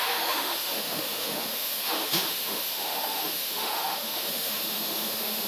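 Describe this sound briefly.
High-pressure washer jet spraying water onto a mini excavator's body and tracks, the spray noise swelling and dipping as the wand moves over the machine.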